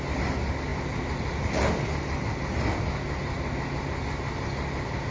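Heavy diesel engine idling steadily, with one short clank about two seconds in.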